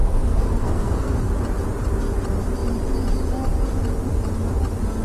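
Inside a moving Peugeot 308: steady low engine and road rumble, with a light ticking over it.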